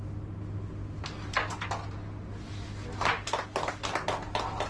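A carrom striker is flicked across the board, giving a quick run of sharp wooden clicks as it strikes the carrom men and a coin is pocketed. About three seconds in, several people start clapping in a short burst, over a steady low hum.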